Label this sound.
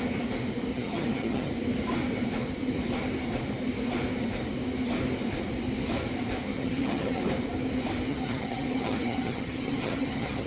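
freight train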